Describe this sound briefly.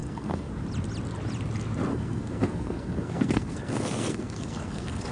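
Eurasian coots, adults and chicks, giving short calls now and then over a steady low rumble, with a few sharp clicks.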